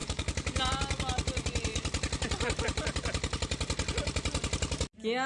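Engine running steadily with a rapid, even putt, about a dozen beats a second; it cuts off suddenly about four and a half seconds in.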